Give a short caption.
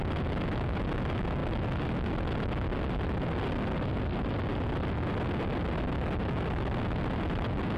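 Steady, very loud rushing noise of wind over the onboard microphone of a Bixler 2 FPV model plane in flight, unbroken and without changes.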